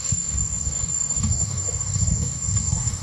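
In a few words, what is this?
insect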